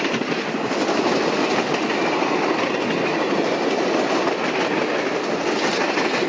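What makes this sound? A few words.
steam locomotive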